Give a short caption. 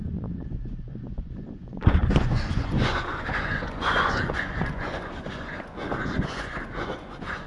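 A runner breathing hard with his footfalls on the road while running fast uphill on the last rep of a hill session.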